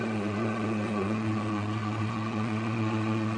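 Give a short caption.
Countertop blender with a glass jar running steadily, blending a thick banana-mango smoothie.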